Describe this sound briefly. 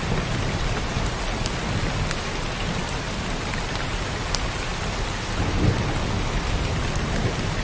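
Heavy rain falling steadily in a continuous hiss, with low thunder rumbling now and then beneath it.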